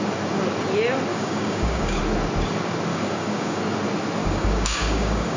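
Steady fan-like air noise of ventilation, with a couple of light knocks about one and a half seconds in and again near the end.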